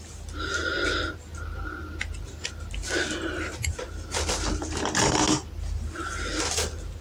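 Handling noise of a plastic blush compact close to the microphone: a few short rustles and scrapes, with a louder clatter about five seconds in.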